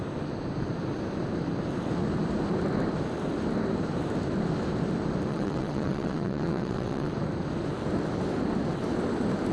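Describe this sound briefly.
Steady rush of airflow and the EasyStar 2 RC plane's electric motor and propeller in flight, heard through the small onboard keychain camera's microphone.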